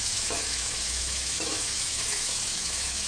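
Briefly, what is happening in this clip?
Fish pieces sizzling steadily in hot oil in a kadai. A steel spatula gives a few sharp scrapes and taps against the pan as the pieces are turned over.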